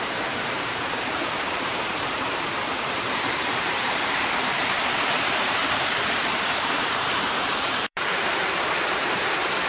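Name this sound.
waterfall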